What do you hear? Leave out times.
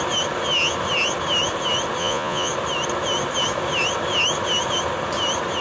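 Electric nail drill (e-file) spinning a Horico HO-042 power-off bit at 12,000 rpm, grinding down a thick layer of gel polish.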